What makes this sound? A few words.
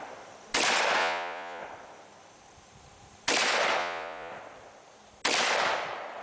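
shotgun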